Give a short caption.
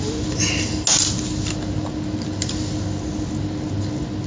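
Scattered light clicks and taps of hands handling an opened laptop's plastic case and internal parts.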